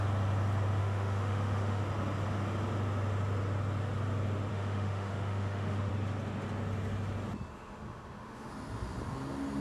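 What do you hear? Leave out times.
A Class 43 HST power car's diesel engine working under power as the train pulls away.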